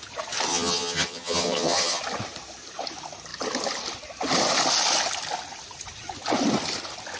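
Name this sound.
water splashing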